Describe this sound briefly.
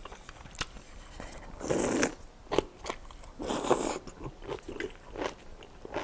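A person eating spicy seafood kalguksu (knife-cut noodles) close to the microphone: five short, loud slurps spread through the stretch, with wet chewing and mouth smacking between them.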